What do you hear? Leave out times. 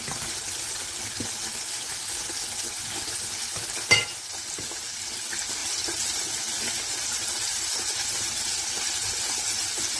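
Hot oil sizzling steadily in a frying pan as chicken is fried.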